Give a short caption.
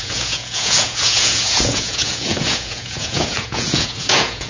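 Rustling and crinkling of a thin LDPE plastic protective bag as a speaker is handled and slid out of it, in uneven strokes.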